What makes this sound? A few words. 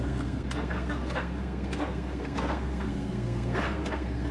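excavator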